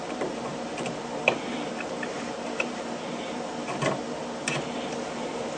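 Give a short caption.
Scattered small clicks and taps as a RAM module is worked into a motherboard memory slot by hand, about seven irregular clicks over a steady faint hum.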